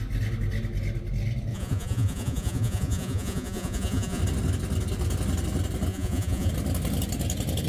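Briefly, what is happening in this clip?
Vehicle engine running steadily with a low, even tone, with voices in the background.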